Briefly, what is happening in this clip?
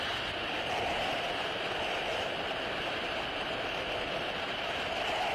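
Loud, steady wind roar from freefall airflow buffeting the skydiver's camera microphone.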